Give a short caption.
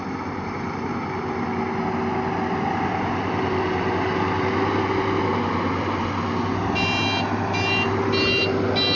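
Rice combine harvester running steadily as it cuts and threshes a rice crop, its engine drone growing louder after a while as the machine comes closer.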